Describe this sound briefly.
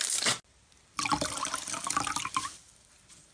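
Hands squeezing and pressing slime and a squishy toy, making bursts of crackling and squishing.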